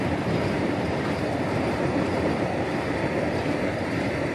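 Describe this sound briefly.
Vande Bharat Express electric trainset sounding its horn.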